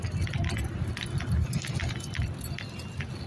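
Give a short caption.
Small metal pieces jingling with a walker's steps, as a dense run of light clicks.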